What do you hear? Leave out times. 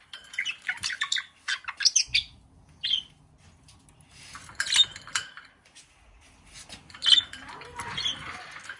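Budgerigar chirping and chattering: short runs of sharp, high chirps with pauses between them.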